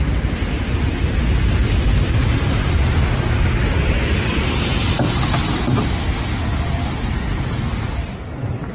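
Vintage electric tram rolling slowly over wet street rails, with a steady hiss from the wet running. Two sharp clunks come about four and a half and five and a half seconds in as its wheels pass over the track switch. The sound turns quieter near the end.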